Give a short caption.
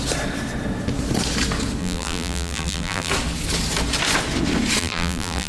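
Packaging being handled as a foam insert is lifted out of a cardboard box: scattered rustles, scrapes and light clicks.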